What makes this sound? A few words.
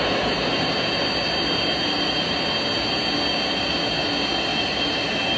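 jet engine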